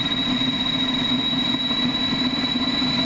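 Lightning LS-218 electric motorcycle running: a steady high-pitched whine over a low hum, with no exhaust note and no change in pitch.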